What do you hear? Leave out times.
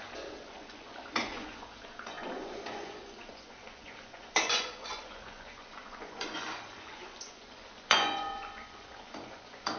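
Thekua deep-frying in hot oil in a metal kadai, a steady sizzle. A metal spatula and slotted spoon scrape and clink against the pan now and then.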